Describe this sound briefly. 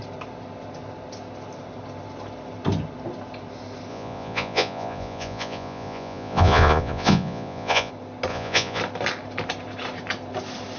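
Kitchen handling noises: irregular clicks and knocks over a faint steady hum.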